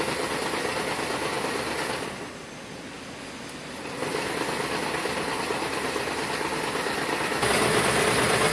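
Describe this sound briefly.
Wire harness braiding machine running, braiding sleeving over a harness, with a steady even rattle.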